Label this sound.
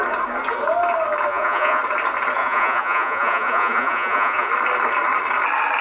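audience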